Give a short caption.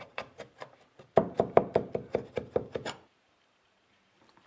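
Large kitchen knife mincing garlic on a wooden cutting board.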